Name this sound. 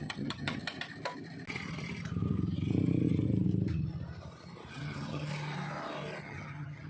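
motorcycle engine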